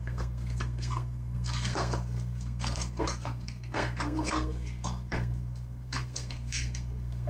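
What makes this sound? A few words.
wiring harness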